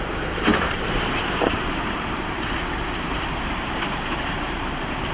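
Off-road 4x4 on the move: a steady rumble of engine and driving noise with wind on the microphone, and a short knock about half a second in.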